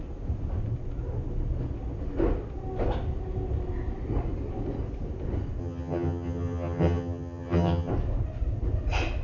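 Electric train heard from the cab as it slows into its terminus: a steady low running rumble with irregular clacks of the wheels over rail joints and pointwork, the sharpest knock about eight and a half seconds in.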